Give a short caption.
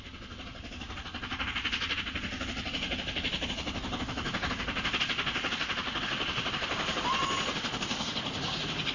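Hornby Flying Scotsman OO gauge model locomotive running on its track: a small electric motor whirring and wheels rattling over the rails.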